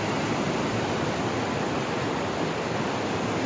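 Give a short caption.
Water pouring through a weir into foaming whitewater: a loud, steady rush.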